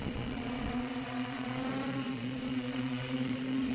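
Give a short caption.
Hexacopter's six electric motors and propellers running in flight, heard up close from a camera on the frame: a steady multi-toned hum whose higher tones waver slightly with throttle.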